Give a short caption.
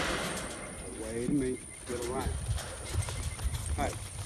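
Sheep bleating several short times as a herding dog works the flock, with irregular hoofbeats on dirt.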